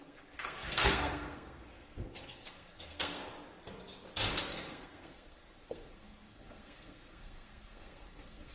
Mathematische Fachbibliothek @ TU Berlin - Enter Mathematische Fachbib